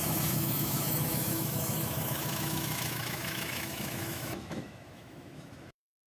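Battery-powered toy train running close by on plastic track, a loud steady mechanical rattle and whir. It drops away sharply near the end, then cuts to silence.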